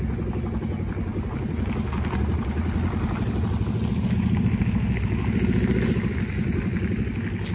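A vehicle engine idling loudly, a dense, low, rapidly pulsing exhaust note that swells a little around the middle.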